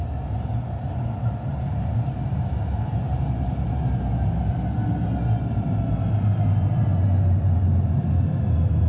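Calgary CTrain light-rail train rumbling, growing louder, with high whines slowly falling in pitch.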